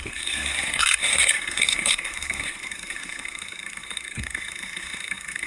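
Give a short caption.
Dirt bike engine running on a wooded trail.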